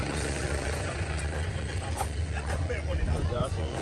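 An engine running steadily with a low, even rumble, with faint voices talking in the background.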